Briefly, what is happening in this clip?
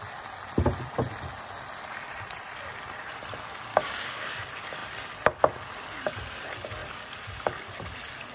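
Tomato bolognese sauce sizzling in a non-stick pan as a spatula stirs it.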